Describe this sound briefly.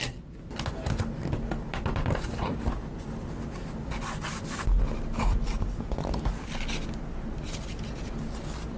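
Close-up paper and stationery handling: a few small isolated clicks.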